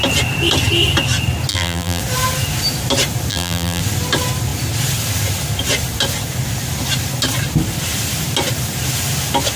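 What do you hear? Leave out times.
Metal spatula scraping and clanking against a wok as noodles, cabbage and greens are stir-fried, over a steady sizzle. The clanks come irregularly.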